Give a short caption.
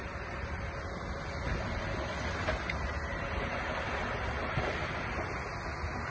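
Diesel engine of heavy earthmoving equipment running steadily.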